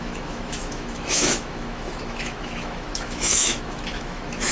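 A man slurping spaghetti noodles, three short slurps about a second apart near the middle and end, with chewing between.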